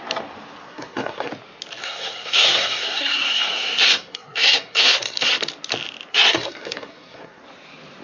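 Red Milwaukee cordless driver driving screws into a boat helm dash mount: one run of about two seconds with a high motor whine, then about six short trigger bursts as the fastener is snugged down.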